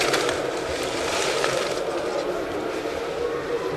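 Paper entry slips rustling in a clear plastic draw box as a hand stirs through them and pulls one out. The rustling is busiest in the first couple of seconds, then dies down to a quieter background.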